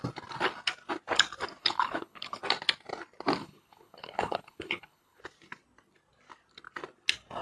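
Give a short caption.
Close-miked eating of braised beef bone marrow.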